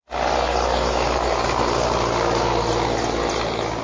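Indian Air Force Mi-17V5 helicopter passing low overhead, its rotor and engines making a loud, steady drone that cuts in suddenly just after the start.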